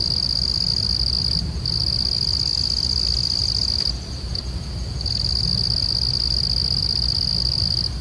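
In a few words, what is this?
cricket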